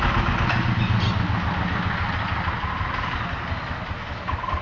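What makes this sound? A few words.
engine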